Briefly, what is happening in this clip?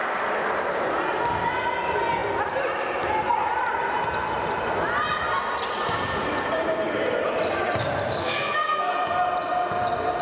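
Basketball game sounds in a large sports hall: a ball bouncing on the hardwood floor in repeated thuds, with players' voices calling out over it.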